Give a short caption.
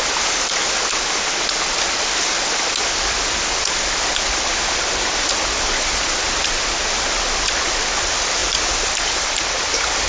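Steady rush of a stream.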